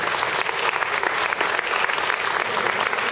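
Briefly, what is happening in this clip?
Audience applauding.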